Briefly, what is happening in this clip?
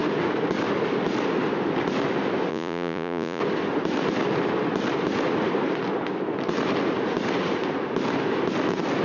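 Aerial fireworks display: a dense, unbroken run of shell bursts and crackle.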